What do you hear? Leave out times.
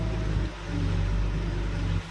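Case 770EX backhoe loader's diesel engine, heard from inside the operator's cab, running hard and easing off in turn as the backhoe digs and swings a loaded bucket of soil.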